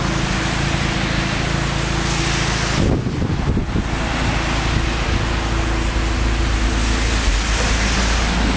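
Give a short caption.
Mazda RX-8's two-rotor rotary engine idling through an aftermarket muffler: a steady low hum under a constant hiss.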